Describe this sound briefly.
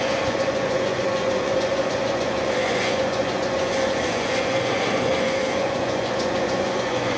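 A machine running steadily in a woodworking shop, with a constant mid-pitched whine over a rough mechanical rattle and a few faint clatters.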